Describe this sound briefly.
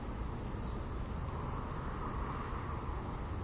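Insects chirring in one steady, unbroken high-pitched drone, with a faint low rumble beneath.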